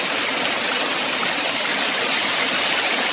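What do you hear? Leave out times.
Shallow rocky stream rushing over rock slabs and small cascades, a steady dense wash of water noise.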